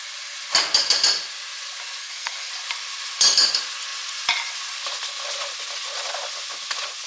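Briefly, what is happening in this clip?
Onions frying in cooking oil in a pan, a steady sizzle with a utensil stirring and scraping.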